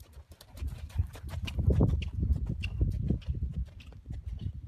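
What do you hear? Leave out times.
Hoofbeats of a horse cantering on a longe line over sand footing.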